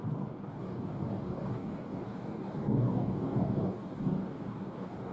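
Thunder rumbling low, with a sudden louder clap about three seconds in that rolls away over the next second or so.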